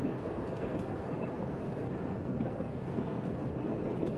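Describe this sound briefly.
Steady running noise inside a 381-series limited-express train car moving at speed: wheels rumbling on the rails, with occasional faint clicks.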